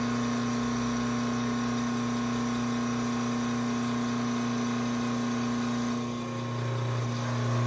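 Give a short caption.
CNC wood lathe running, its tool cutting a spinning wood blank: a steady motor hum under the hiss of the cut.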